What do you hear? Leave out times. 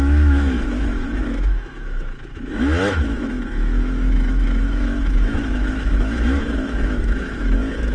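Engine of a SmartCarb-equipped KTM dirt bike running under load as it climbs single track, its pitch rising and falling constantly with the throttle.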